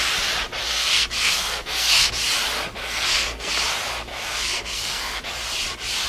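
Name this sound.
sandpaper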